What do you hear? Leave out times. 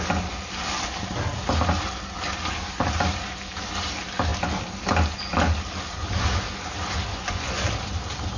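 A silicone spatula stirs potato-and-capsicum curry in an aluminium pot, scraping and knocking against the metal.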